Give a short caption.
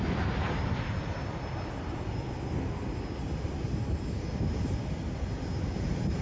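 Airbus A350-900's twin Rolls-Royce Trent XWB turbofans at takeoff power, a loud steady jet rumble as the airliner rolls and climbs away.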